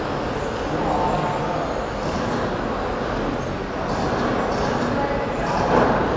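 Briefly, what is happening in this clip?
Electric radio-controlled touring cars racing on an indoor carpet track: a faint, shifting whine from their motors under hall echo.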